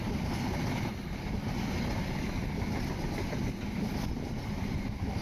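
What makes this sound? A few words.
passenger train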